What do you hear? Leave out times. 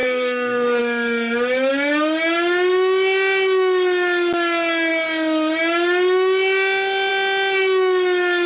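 Civil-defence siren sounding the German ABC-Alarm, the warning of a nuclear, biological or chemical hazard, given as a wailing tone.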